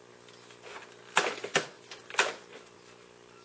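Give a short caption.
Sharp plastic clicks and knocks from a canister vacuum cleaner's casing as its lid is unlatched and lifted to get at the dust bag.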